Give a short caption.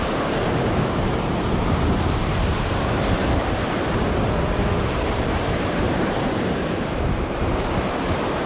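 Heavy surf breaking and washing over sea rocks, with wind buffeting the microphone in an uneven low rumble.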